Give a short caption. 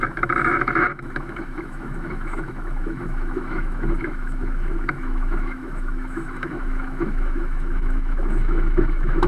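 Water rushing along the hull of a DS16 sailboat under sail, with wind on the microphone, growing steadily louder as it goes.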